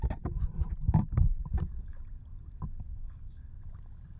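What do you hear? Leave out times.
Action camera in its waterproof housing rising through the water: a low underwater rumble.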